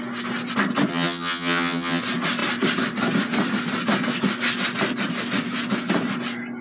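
A paintbrush scrubbing wet paint and medium onto a stretched canvas in quick, repeated back-and-forth strokes, a scratchy rubbing that stops near the end.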